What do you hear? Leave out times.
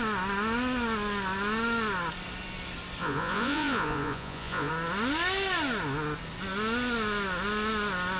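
Petrol chainsaw cutting through a fallen tree, its pitch rising again and again as the engine revs and dropping as the chain bites into the wood.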